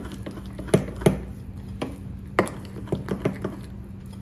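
Metal spoon stirring beetroot into dosa batter in a glass bowl, clinking against the glass at irregular intervals.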